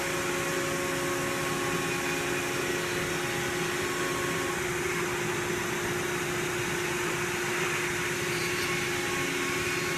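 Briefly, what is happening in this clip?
Gerber Sabre CNC router's spindle running steadily while its bit cuts a circle into a sheet of board, together with the rushing of the dust-extraction hose at the cutting head. It holds a steady hum with a few fixed tones and does not rise or fall.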